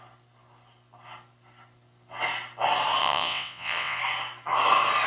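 A man's heavy, rasping breaths for a werewolf transformation: faint short puffs at first, then three loud, long breaths from a little under halfway through.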